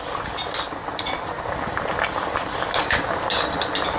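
Pan of chicken and vegetable soup simmering quietly on the hob, with a few light clinks and ticks, the sharpest about three seconds in.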